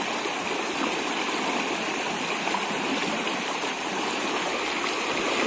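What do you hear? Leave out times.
Shallow river rushing steadily over rocks.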